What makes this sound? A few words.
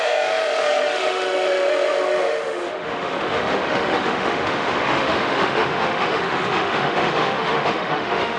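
steam train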